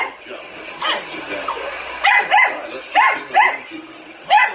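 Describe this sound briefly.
A dog barking: sharp, high-pitched barks, mostly in quick pairs, about ten in all.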